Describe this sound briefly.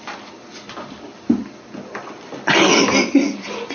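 Kittens scuffling over a pair of soft bedroom slippers on a hard floor: scattered light knocks and scrapes of slippers and paws.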